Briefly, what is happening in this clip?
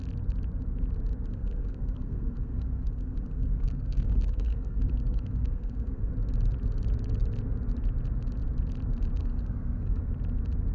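Mazda MX-5 NB 1.8's four-cylinder engine and road noise heard from inside the cabin while driving. It is a steady low rumble, with the engine note drifting up and down a little.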